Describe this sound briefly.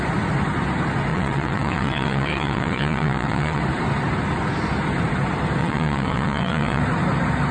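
Fire engine's diesel engine running steadily at a constant speed, driving the pump that feeds the hose line, with a continuous low hum. Faint voices come through now and then.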